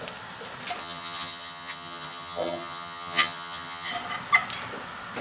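Polenta rounds sizzling on a hot ridged grill pan, a steady hiss, with a few sharp clicks, the loudest about three and a half seconds in.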